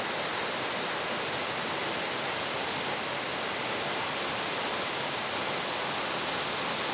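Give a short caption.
A high waterfall of about 85 feet: falling water rushing steadily, without a break.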